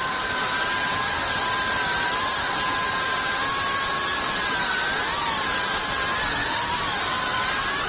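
Brushless motors and propellers of a 5-inch FPV quadcopter in flight, a loud whine over a rushing hiss. The pitch holds steady, then warbles briefly with throttle changes about four and a half seconds in and again near the end.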